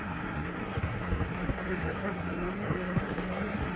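Toro Groundsmaster 4500-D mower's four-cylinder diesel engine idling with a steady hum, along with irregular short low thumps.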